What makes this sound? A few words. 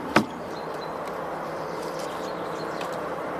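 ambience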